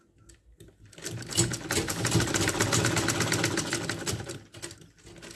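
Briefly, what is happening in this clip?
Domestic sewing machine stitching satin.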